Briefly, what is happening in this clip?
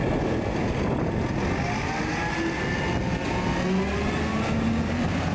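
Peterbilt 320 garbage truck's diesel engine running and revving up and down as the Heil Formula 7000 automated arm hydraulically lifts, tips and lowers a trash cart.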